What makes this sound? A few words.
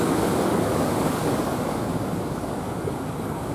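ocean surf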